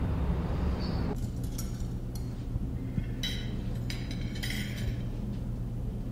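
Dishes clinking faintly off to one side, in a few short clusters of light ringing taps over quiet room tone. A low hum drops away at about a second in.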